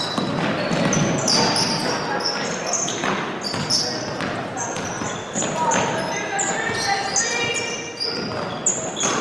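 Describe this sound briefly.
Basketball dribbled on a hardwood gym floor, with players' and spectators' voices echoing through a large gym.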